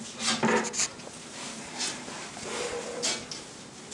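Handling noise of a glass sheet and a wooden silkscreen frame being moved and set down: a few light knocks and clinks, the sharpest about two-thirds of a second in.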